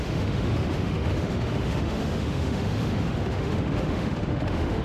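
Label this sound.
car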